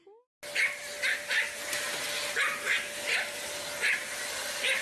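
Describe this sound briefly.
A long-haired brown dog whining in wavering calls that rise and fall, ending in a long falling groan.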